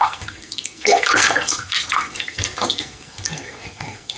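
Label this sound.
bathwater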